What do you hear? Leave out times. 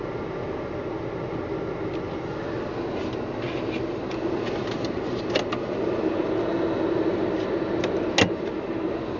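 Steady cabin hum of a Jeep Cherokee with its engine idling.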